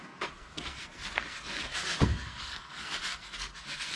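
Workshop handling sounds: scattered light clicks and a knock about one and a half seconds in, then a rag rubbing against the inside of a cast differential casing as it is wiped clean.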